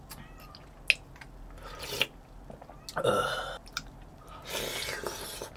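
Close-up eating sounds: a person slurping and chewing spoonfuls of stew and rice, with wet mouth clicks and smacks. The loudest is a noisy burst about three seconds in, followed by more chewing near the end.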